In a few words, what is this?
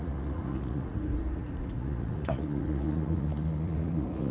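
spoon and dishes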